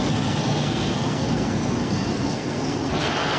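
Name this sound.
traffic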